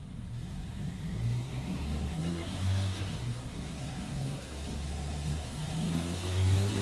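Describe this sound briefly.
Benelli 502 C's 500 cc parallel-twin engine through its stock exhaust, idling and revved up in several short throttle blips that rise and fall back to idle.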